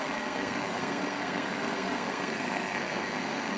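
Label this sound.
drill press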